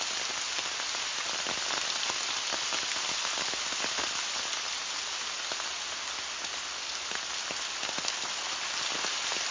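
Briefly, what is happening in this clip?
Steady rain falling on broad, wet leaves.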